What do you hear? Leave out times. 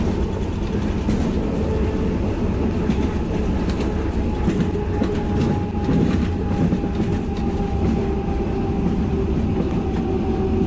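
Inside the cab of an SNCF BB 67400 diesel-electric locomotive on the move: a steady loud rumble of engine and wheels on the rails, with a few sharp clicks.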